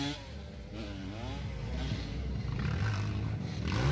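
Dirt bike engines running at a motocross track, with brief snatches of voice over them.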